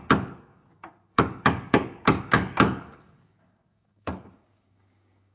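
Hammer striking a hand scraper to chip frozen, dry-ice-hardened Dynamat (tar-based sound deadener) off a car's steel floor pan. There is one strike, then a quick run of about seven, then a last one about three and a half seconds in, each with a short ringing tail.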